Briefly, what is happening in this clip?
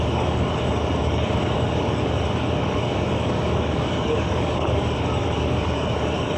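Steady low engine drone from idling machinery.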